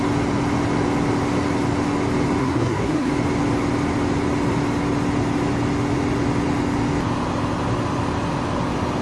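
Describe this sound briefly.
Steady vehicle running noise: a continuous rush of road and engine sound with a constant low hum.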